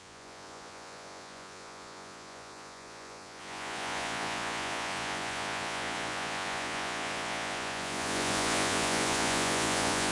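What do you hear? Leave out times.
Wind buffeting a microphone on the outside of a van on a gravel mountain road, with low rumble.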